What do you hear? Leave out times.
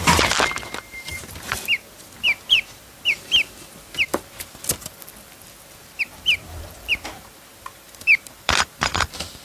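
Ducklings peeping: short, high calls that slide downward, singly or in pairs, scattered throughout.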